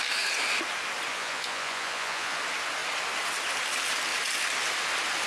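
Leaves and stems rustling briefly near the start as sprigs of climbing brinjal (thuthuvalai) are picked by hand, then a steady outdoor hiss with a couple of faint clicks.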